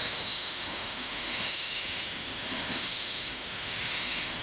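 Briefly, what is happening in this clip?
Narrow-gauge steam locomotive pulling away, with loud hissing steam and a steady run of exhaust chuffs.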